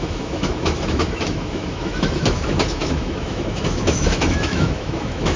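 Heritage railway train running along the track: a steady rumble with irregular clicks and knocks of the wheels over the rail joints.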